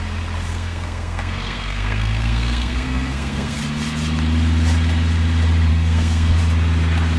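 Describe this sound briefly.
Tractor engine running steadily.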